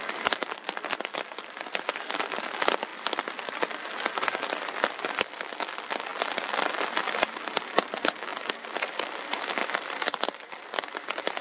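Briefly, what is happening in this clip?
Steady rain, with a dense run of sharp drop taps on a surface close by.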